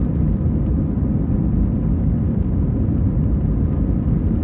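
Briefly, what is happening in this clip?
Jet airliner cabin during the takeoff roll and lift-off: the engines run at takeoff thrust as a steady, loud, even noise with a thin steady whine over it.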